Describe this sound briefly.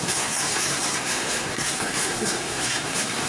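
Litter of 17-day-old whippet puppies suckling at their mother's teats: a faint, continuous stream of small irregular wet clicks and smacks, with a few louder clicks here and there.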